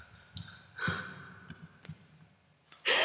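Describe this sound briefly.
A woman's faint breaths and gasps as she comes round.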